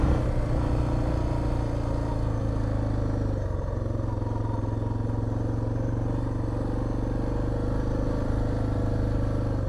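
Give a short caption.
Suzuki DR650's single-cylinder four-stroke engine running under way at a steady pace.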